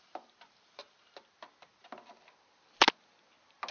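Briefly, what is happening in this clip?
Handling noise at close range: irregular clicks, knocks and short scrapes against the car's underside.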